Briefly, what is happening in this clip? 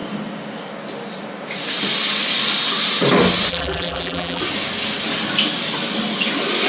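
Kitchen sink tap running while something is washed under it.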